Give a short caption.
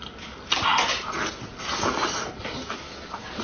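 Close-miked chewing of sauce-dipped tiger prawn meat: many wet lip-smacks and mouth clicks, coming in irregular clusters.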